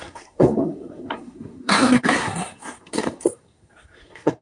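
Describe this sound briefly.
Candlepin bowling.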